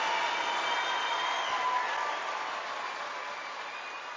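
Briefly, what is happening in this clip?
Audience applauding after a performance, with a few voices calling out in the crowd.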